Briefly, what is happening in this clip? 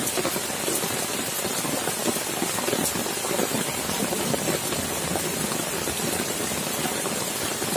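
Steady heavy rain falling on leaves, grass and standing water. Birds chirp a few times.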